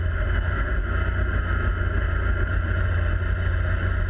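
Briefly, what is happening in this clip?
Yamaha YXZ1000R side-by-side's three-cylinder engine running steadily under way along a dirt trail, heard from inside the cab, with the engine pitch drifting slightly up and down.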